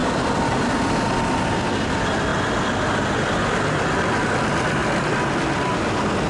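A convoy of farm tractors driving past close by, their diesel engines running in a steady, loud drone.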